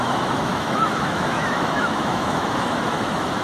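Ocean surf breaking on a beach: a steady, continuous wash of waves.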